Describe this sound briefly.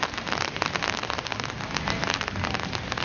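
Rain falling steadily on a flooded street, a dense crackle of drops striking standing water.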